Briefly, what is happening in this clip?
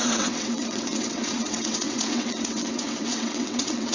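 Stick (MMA) welding arc on a 7018 low-hydrogen covered electrode burning steadily: a continuous crackling hiss over a buzzing hum.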